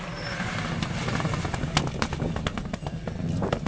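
Subaru Impreza rally car's flat-four engine running hard as the car passes. From about two seconds in comes a rapid series of sharp cracks.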